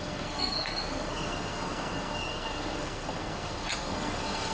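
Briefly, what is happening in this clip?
Steel slitter blades and spacer rings clinking against the arbor shaft as they are slid on by hand: three short metallic clinks.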